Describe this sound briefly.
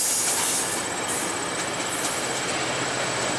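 GO Transit bilevel passenger coaches rolling past on a departing train.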